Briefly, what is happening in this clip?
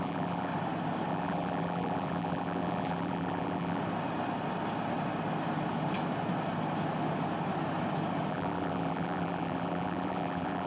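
Heavy recovery truck's diesel engine running steadily at a constant speed, with a few faint clicks.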